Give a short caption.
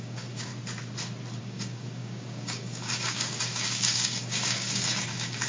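Fingers crinkling and rustling a rolling paper and crumbling dry herb while rolling a joint: scattered small clicks.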